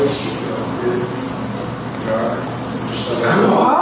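A dog whining and yipping, in high bending pitches that swell loud in the last half second.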